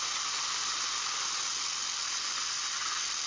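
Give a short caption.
Dental surgical suction tip hissing steadily as it draws air and fluid from the implant site, its level dropping and returning a few times.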